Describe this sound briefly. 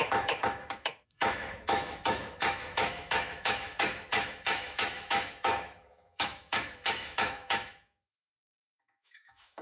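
Hammer striking a punch to drive a front brake caliper pin out of a Lexus GX470 caliper.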